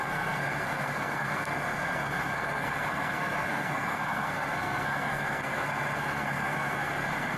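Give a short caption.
Crane truck's engine running steadily while the crane works.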